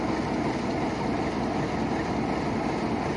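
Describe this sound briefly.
Class 33 diesel-electric locomotive's Sulzer eight-cylinder engine running steadily while it shunts slowly, hauling a steam locomotive along the yard.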